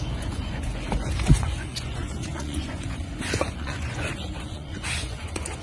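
Dogs playing and scuffling, with short dog vocalizations. A single sharp thump comes about a second in.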